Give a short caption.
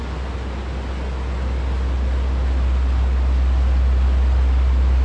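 White-water rapids of a mountain stream rushing, a steady hiss of water.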